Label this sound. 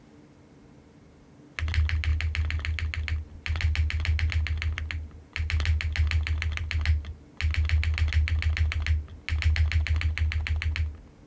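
keyboard spacebar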